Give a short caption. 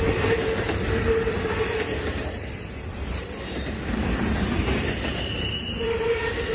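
Double-stack intermodal freight cars rolling past at close range: a steady, loud rumble of steel wheels on rail. Brief high-pitched wheel squeals come and go over it.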